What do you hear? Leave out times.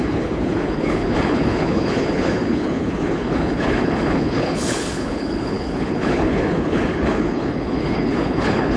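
An R62A subway train at a station: its doors close and it pulls out, with a steady rumble of wheels on rail and high-pitched wheel squeal coming and going.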